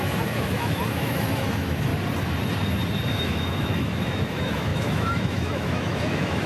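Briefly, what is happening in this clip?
Freight train cars of an intermodal train rolling past, with a steady rumble of wheels on the rails. Thin, high wheel squeal runs over it as the wheels grind against the rail on the tight curve.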